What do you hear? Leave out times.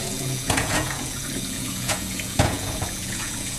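Kitchen tap running into a stainless steel bowl of raw shrimp in a steel sink while hands rub and rinse them, washing off the salt.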